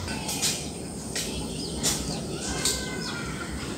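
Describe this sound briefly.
Birds calling.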